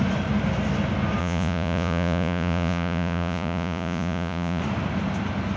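Freight train's cars rolling past at low speed: a steady rumble of steel wheels on the rails, with faint scattered ticks.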